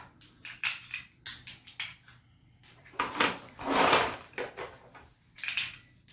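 Plastic toy car-kit parts (wheels, bolts and toy wrenches) clicking and clattering against each other and the tabletop as they are picked up and sorted, with a denser stretch of clatter a little past halfway.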